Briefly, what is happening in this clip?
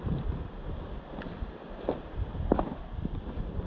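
Wind buffeting the microphone in uneven gusts, with a few short knocks along the way.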